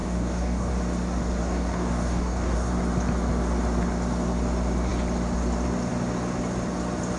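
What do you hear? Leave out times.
Steady hum and water noise of a running aquarium pump.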